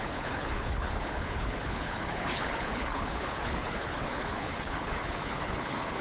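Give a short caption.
City street ambience: a steady wash of traffic and street noise with a low rumble.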